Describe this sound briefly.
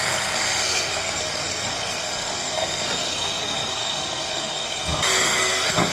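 JNR C57-class steam locomotive C57 1 standing and venting steam with a steady hiss.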